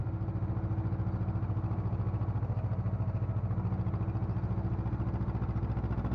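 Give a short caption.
Ursus C-330 tractor's two-cylinder diesel engine running hard under load while pulling a three-furrow plough, heard from inside the cab.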